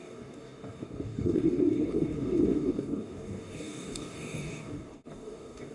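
Underwater scuba breathing heard through a camera housing: a burst of exhaled regulator bubbles burbling past for about a second and a half, then a hissing inhalation through the regulator.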